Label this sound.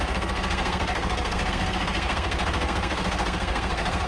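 marine diesel engine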